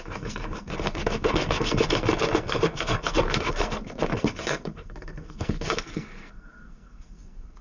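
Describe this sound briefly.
A knife blade sawing and scraping through a hydraulic brake hose in quick, short strokes, trimming the hose end square.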